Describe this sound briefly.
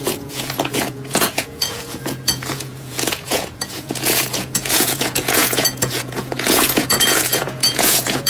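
Fingers pressing and kneading slime in a glass bowl.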